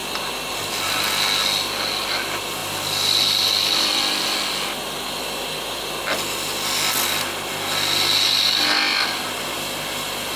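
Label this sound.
wood lathe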